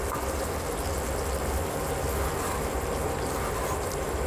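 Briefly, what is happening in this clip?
Fresh short mackerel cooking in curry sauce in a frying pan, a steady low simmer.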